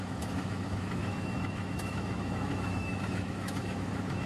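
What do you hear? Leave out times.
CC 201 diesel-electric locomotive pulling a passenger train away, its engine running with a loud, deep, steady rumble and a few sharp clicks.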